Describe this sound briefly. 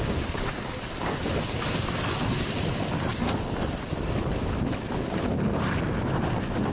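KTM EXC 300 two-stroke enduro bike engine running under varying throttle while riding, with wind buffeting the microphone.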